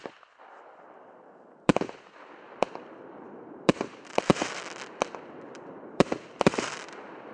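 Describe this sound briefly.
One-inch, 19-shot consumer fireworks cake firing.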